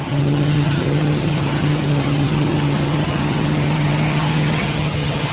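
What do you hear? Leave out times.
A vehicle engine running steadily, with an even hiss over a low hum.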